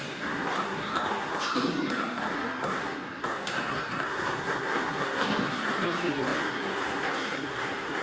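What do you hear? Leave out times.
Table tennis ball clicking off paddles and the table in quick rallies, with more ball clicks from other tables in the hall and voices in the background.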